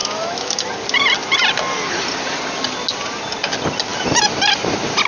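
Scattered light clicks and handling noises from hands working parts loose at the back of a CRT television, with a few short high chirps in between.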